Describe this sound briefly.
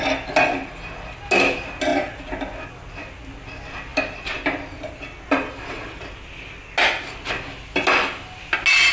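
Irregular sharp clicks and light metallic clatters, about twenty of them, as a jowar bhakri is handled and turned over the burner of a steel gas stove.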